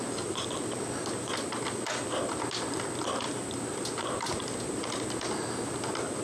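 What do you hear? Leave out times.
Irregular light clicks and taps, like typing or fingers handling something close to the microphone, over a faint steady hiss and a thin high whine.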